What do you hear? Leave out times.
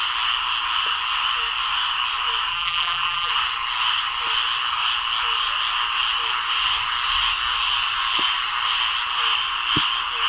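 Swamp frog chorus: a dense, steady trilling of many frogs.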